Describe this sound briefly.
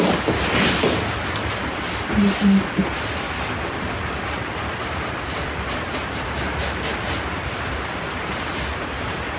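A bristle paintbrush brushing chalk paint onto bare wood in short, quick strokes: a faint, soft, scratchy rubbing.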